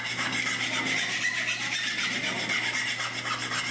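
Small aluminium part being scuffed by hand with an abrasive, giving rasping rub strokes over a steady hum.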